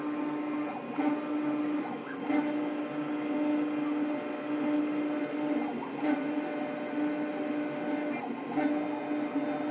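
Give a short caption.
New Hermes Vanguard 4000 engraving machine running, its spindle turning a diamond drag bit that engraves a corner flourish into anodized aluminum.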